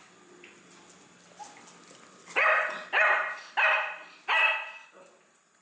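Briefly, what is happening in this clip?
Beagle puppy barking, about ten short sharp barks in three bursts with pauses between, demanding more food from the adult beagles.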